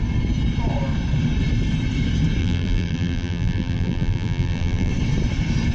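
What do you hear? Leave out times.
VR double-decker Intercity train rolling slowly past on electric-locomotive haulage: a steady rumble of wheels on rails.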